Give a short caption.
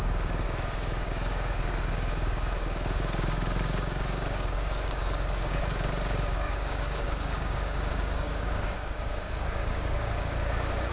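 KTM 390 Adventure's single-cylinder engine running as the motorcycle rides along, fairly steady with small shifts in revs, over a heavy low rumble.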